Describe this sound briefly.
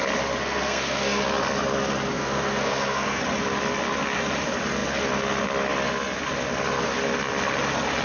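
LAPD Air Support Division helicopter flying overhead, its rotor and engine making a steady, even drone.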